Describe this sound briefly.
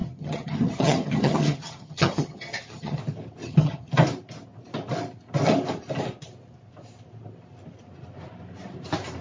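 Irregular metal clunks, knocks and scrapes of a VW air-cooled engine being shifted on a jack and pushed against the transaxle, its 12-volt flywheel hitting the 6-volt transaxle's housing.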